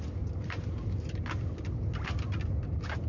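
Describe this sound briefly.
Steady low hum of a small boat's engine, with sharp clicks and clinks at irregular moments over it.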